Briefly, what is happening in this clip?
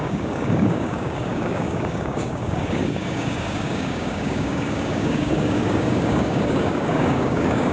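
Wind rushing and buffeting over the microphone on a moving vehicle.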